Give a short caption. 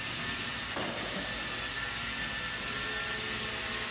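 Wrench turning a screw on the lifting rod of a chuck tray threader.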